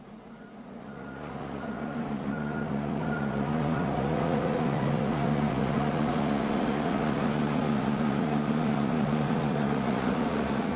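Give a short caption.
A motor vehicle's engine running with a steady low hum.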